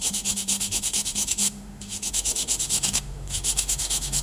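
Sandpaper rubbed quickly back and forth over a small metal electrical contact from an electric kettle, about ten rasping strokes a second, in three runs with brief pauses about one and three seconds in. The contact is blackened, and the sanding cleans it to cure a poor connection.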